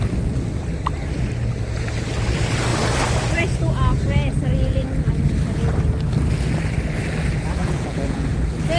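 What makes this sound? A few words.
sea waves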